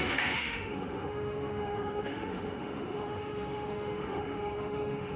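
Automatic tube loading and unloading system of a fiber-laser tube cutter running: a steady machine hum with two steady tones in it. A brief hiss comes between about half a second and half a second in.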